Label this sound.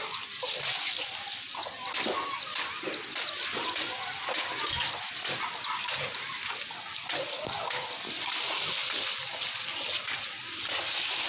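rustling brush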